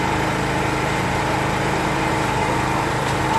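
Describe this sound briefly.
A small engine or motor running steadily at an even pitch.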